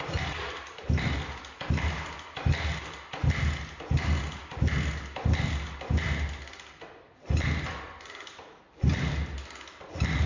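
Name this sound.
motorcycle engine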